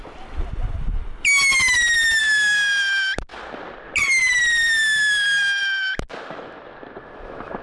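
Two Nico Phantom fireworks rockets go up one after the other, each with a howling whistle that slides slowly down in pitch for about two seconds. Each whistle ends in a sharp bang as the rocket bursts, the first about three and a half seconds in, the second about six seconds in.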